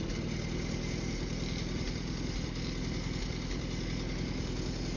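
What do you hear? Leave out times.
Allis-Chalmers WD-45 tractor engine running steadily as the tractor drives along in gear, heard up close from the driver's seat.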